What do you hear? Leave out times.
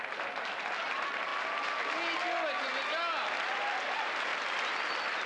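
Live theatre audience applauding, a dense, steady wash of clapping.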